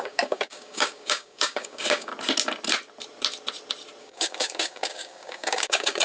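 Kitchen knife chopping on a bamboo cutting board, a string of irregular sharp knocks. Near the end, a plastic mandoline slicer takes over with quick, even slicing strokes, about six or seven a second.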